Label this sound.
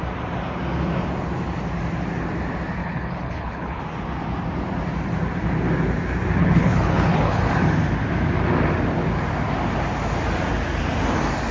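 aircraft engine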